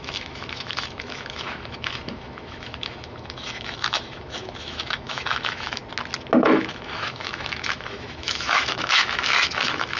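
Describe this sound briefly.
Baseball card pack wrappers crinkling and tearing as the packs are opened by hand.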